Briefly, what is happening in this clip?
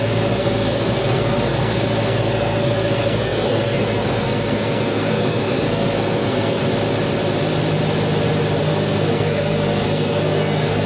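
Grumman American AA-1B Yankee's Lycoming O-235 four-cylinder engine and propeller running steadily on a landing approach, heard inside the cockpit.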